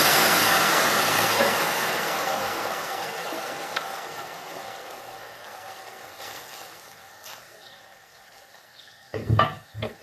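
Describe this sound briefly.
Wine hitting a hot stainless pot of sautéed wild bird meat, garlic and onion.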